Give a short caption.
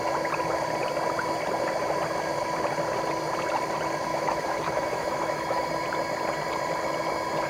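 Electric foot spa bath running: water bubbling steadily with a fine crackle of popping foam, over a steady motor hum.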